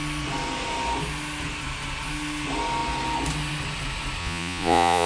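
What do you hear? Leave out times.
Prusa i3 MK2 3D printer running.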